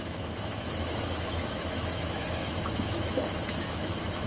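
Liver curry sizzling gently in the pot on a lit gas burner: a steady low hiss with a few faint pops.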